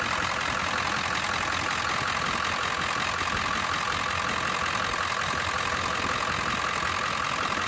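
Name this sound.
diesel engine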